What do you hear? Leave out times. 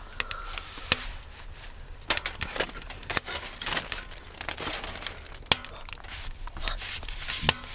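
Rustling of sleeping bags and gear, with many sharp knocks and clicks as wooden boards are handled and set down.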